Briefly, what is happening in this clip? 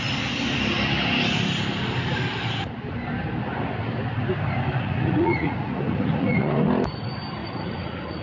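Steady background hum of running motor vehicles mixed with indistinct voices, with a few faint metal clicks from hand tools on engine parts.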